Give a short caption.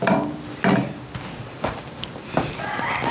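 Glazed clay cazuelas set down and shifted on a comal.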